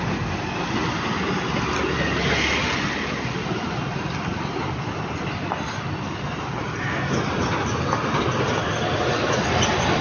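Heavy diesel goods trucks driving past on a road, with steady engine rumble and tyre noise. It grows louder near the end as a truck passes right by.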